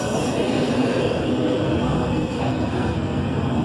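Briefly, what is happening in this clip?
Intermodal freight train's double-stack well cars rolling past at close range: a steady rumble and rattle of steel wheels on rail, with a faint, thin wheel squeal coming and going.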